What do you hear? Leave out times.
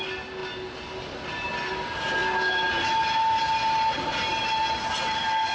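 Vintage two-axle railway passenger coaches rolling slowly past. Their wheels give a steady high squeal held throughout, while other squealing tones come and go over the rumble and clatter of wheels on rail.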